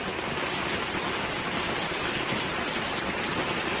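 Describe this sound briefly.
Heavy rain pouring down steadily onto flooded streets, an even hiss with no letup.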